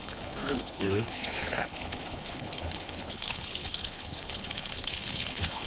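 Sausages sizzling in a frying pan over an open wood fire: a steady, faint crackling sizzle that gets busier in the second half.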